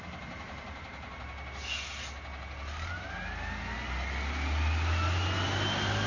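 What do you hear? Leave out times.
Natural-gas Peterbilt 320 garbage truck's engine revving up and falling back several times.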